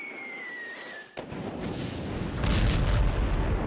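The descending whistle of a falling aerial bomb, cut off by a sharp blast about one and a half seconds in, then heavy explosions with a deep rumble that grows loudest near the end.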